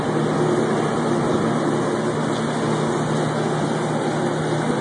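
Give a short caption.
Saltwater reef aquarium's pumps and circulating water: a steady hum under an even rushing hiss.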